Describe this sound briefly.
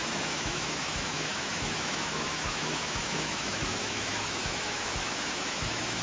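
Water pouring over a low concrete weir into a shallow stream: a steady, even rushing.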